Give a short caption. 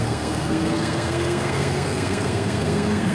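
City road traffic heard from a moving vehicle: steady engine and road rumble.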